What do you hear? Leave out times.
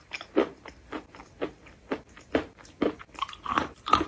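Wet chalk paste being chewed, with wet mouth clicks and smacks coming thick and irregular throughout.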